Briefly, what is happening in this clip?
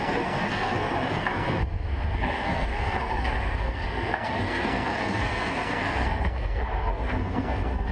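Mine-train roller coaster cars running along their track with a steady rattling clatter.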